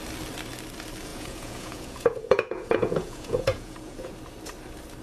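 Hot sautéed onions, bell peppers and garlic sizzling as they are tipped and scraped from a frying pan into a crock pot, the hiss fading. A cluster of sharp clicks and scrapes against the pan comes about halfway through.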